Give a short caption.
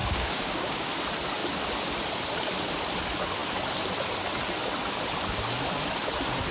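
Shallow, clear stream running and rippling over mossy rocks: a steady rush of water, with a few brief low bumps.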